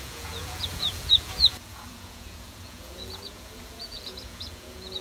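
Three-day-old chicks peeping: a run of short, high, falling cheeps in the first two seconds, the loudest about one and a half seconds in, then scattered clusters of quicker peeps, over a low rumble.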